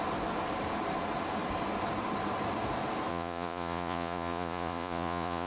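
Crickets chirping in a steady, fast, even pulse, a high-pitched insect chorus.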